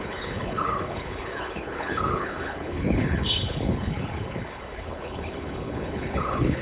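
Crows cawing several times in short calls over the steady rumble of wind and tyres from a moving bicycle, with two short knocks, one about three seconds in and one about six and a half seconds in.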